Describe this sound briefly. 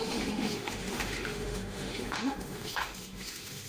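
Water running and splashing steadily, with a few light knocks of plastic as the washing machine's drain valve parts are handled.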